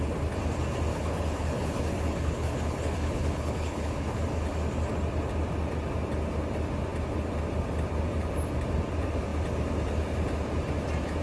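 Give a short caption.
Heavy vehicle engines running steadily with a deep rumble.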